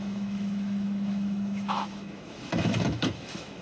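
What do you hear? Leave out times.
Polestar 2 cabin fittings being worked by hand.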